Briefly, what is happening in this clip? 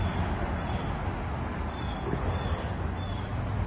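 Crickets calling outdoors.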